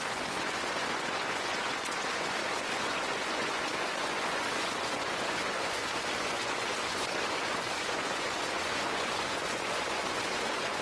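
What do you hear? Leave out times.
Steady, heavy rain falling on garden plants, flowerpots and waterlogged ground.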